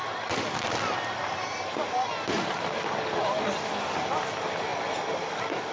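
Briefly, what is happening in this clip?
Aerial firework shells bursting, a series of bangs at irregular intervals, with spectators talking nearby.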